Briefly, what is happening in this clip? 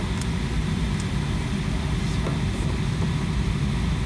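Boeing 757-200 cabin noise while taxiing: the jet engines running at idle, a steady low rumble with faint steady tones above it.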